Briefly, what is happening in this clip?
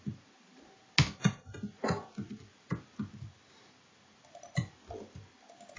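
Computer keyboard typing: a few faint scattered key clicks.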